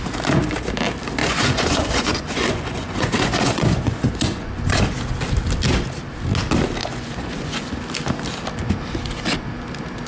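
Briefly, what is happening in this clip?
A cardboard shipping box being torn open by hand: irregular sharp rips, clicks and knocks of tape and flaps giving way.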